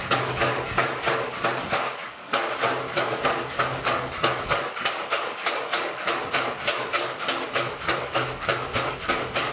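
Steam locomotive standing under steam: an even knocking about three times a second over a steady hum, with a short break about two seconds in.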